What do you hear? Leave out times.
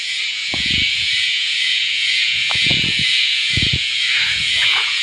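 Steady, high-pitched insect chorus in dense vegetation.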